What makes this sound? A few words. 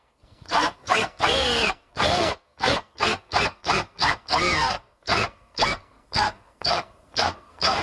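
drill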